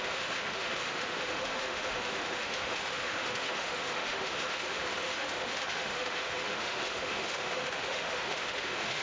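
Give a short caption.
Gallis 310B roof bolter drilling up into a steel beam with its twisted drill steel: a steady, dense clatter of the turning steel over the machine's running motor, unbroken throughout.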